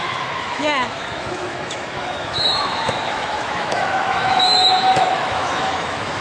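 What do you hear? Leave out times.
Indoor volleyball in a large, echoing hall: volleyballs are bounced and struck in scattered single thuds over a background of overlapping players' voices and calls, with a few brief high-pitched squeaks.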